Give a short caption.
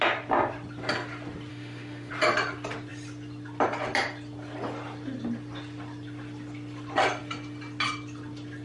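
Glass jars, a glass measuring cup and utensils clinking and knocking on a kitchen counter in scattered single strikes, over a steady low hum.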